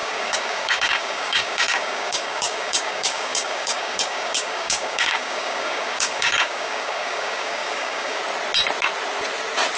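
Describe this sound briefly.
Hand hammer striking red-hot rebar on a steel anvil: sharp ringing blows in quick runs, broken by short pauses, over a steady hiss.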